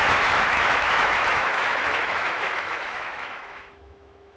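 Audience applause, loud at first, dying away about four seconds in.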